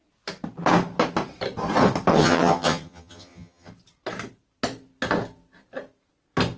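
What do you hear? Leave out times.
Hammer blows on a cold chisel driven along the weld of a microwave oven transformer's steel core, to split off the steel.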